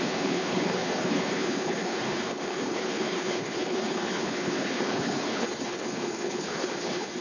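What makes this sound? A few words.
gearbox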